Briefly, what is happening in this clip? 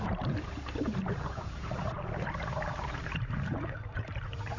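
Water gurgling and rushing over an underwater camera as a diver swims up toward the surface, with bubbling and an irregular, churning low rumble.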